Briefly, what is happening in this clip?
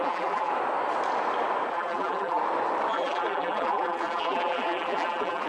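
Tennis rally on an indoor hard court: a few sharp strikes of racket on ball and ball bounces, and short squeaks of shoes on the court, over a steady hiss of hall noise.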